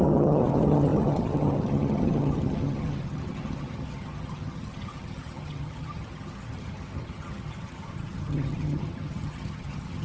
Rue de Vars, Chindrieux, France - Orage chaotique
Orage très irrégulier avec pluie imprévisible, les coups de tonnerre se déroulent sans grondements prolongés, captation depuis une fenêtre du premier étage.
30 June 2022, ~18:00